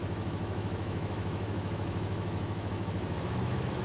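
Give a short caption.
1975 Chevrolet C10's factory 350 small-block V8 running at idle.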